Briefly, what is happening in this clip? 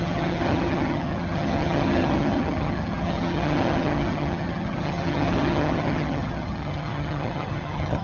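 Diesel engine of an automated side-loader garbage truck running as it pulls up.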